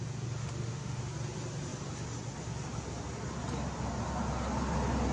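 Steady background noise of road traffic. A low engine hum fades away in the first moment, and the noise grows louder again toward the end as another vehicle draws near.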